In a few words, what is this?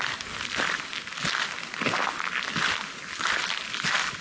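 footsteps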